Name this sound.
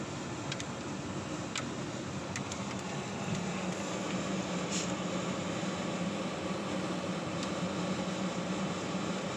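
car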